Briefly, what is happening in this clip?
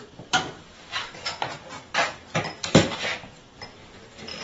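A string of quiet, irregular clinks and taps: small glass tea cups and a metal kettle being handled and set down on a tray.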